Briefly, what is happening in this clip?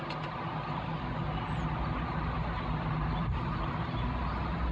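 Low, steady background rumble.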